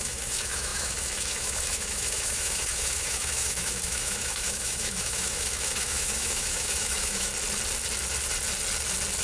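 Instant noodles in sauce sizzling and simmering in a pan, a steady low hiss, with a few faint clicks from chopsticks stirring them.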